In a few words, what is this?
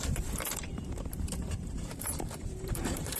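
chain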